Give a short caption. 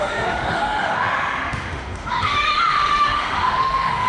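Basketball game on an indoor hardwood court: a ball bouncing, with players and spectators shouting and cheering throughout.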